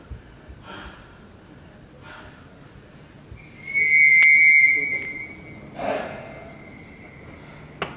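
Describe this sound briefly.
Manipulated, live-mixed sound-art textures.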